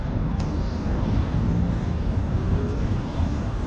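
Outdoor background: a steady low rumble with a couple of faint, brief high chirps, while the coin brushing has stopped.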